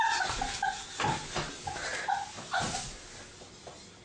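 A dog whimpering: a run of short, high-pitched whines in quick succession, with a few knocks among them, dying away near the end.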